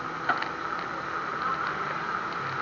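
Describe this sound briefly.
Bicycle riding noise picked up by a cheap action camera mounted on the handlebar stem: a steady hiss of wind and road noise.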